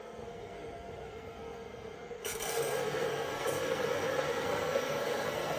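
Electric bilge pump switching on about two seconds in, its motor then running steadily as it pumps bilge water out of the boat.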